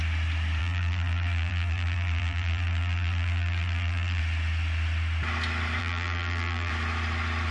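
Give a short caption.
Ursus 1634 tractor's six-cylinder turbocharged Martin Diesel Z 8602.12 engine running steadily under load, pulling a disc harrow, through a straight-through stainless-steel exhaust pipe.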